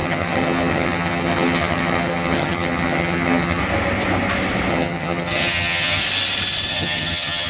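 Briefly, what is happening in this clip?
Automatic log segment sawing machine running with a steady drone, its saw cross-cutting raw logs into short rounds.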